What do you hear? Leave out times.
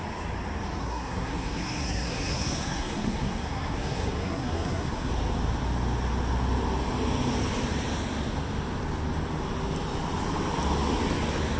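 City street traffic.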